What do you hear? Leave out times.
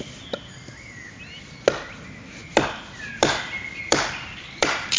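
Small hatchet chopping wood: sharp, hard strikes in quick runs of two to four, with short pauses between the runs.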